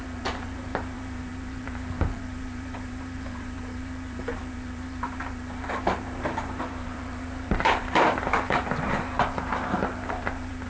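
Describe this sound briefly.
Numark turntable between plays of a 45 rpm record: a steady hum with scattered clicks.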